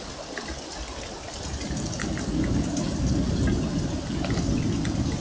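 Steady rain falling, with scattered drops ticking close by. A low rumble of thunder builds about one and a half seconds in and fades away near the end.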